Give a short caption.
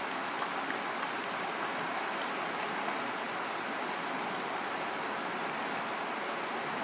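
River water flowing steadily over a stony bed.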